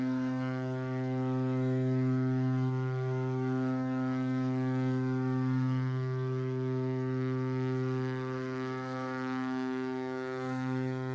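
A ship's horn sounding one long, steady, low blast.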